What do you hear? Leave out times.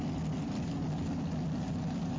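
Scarab 38 KV offshore powerboat's engines running at speed: a loud, steady drone.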